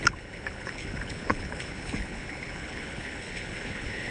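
Steady outdoor city-street noise, broken by a few short sharp clicks: the loudest about a quarter second in, another about one and a half seconds in.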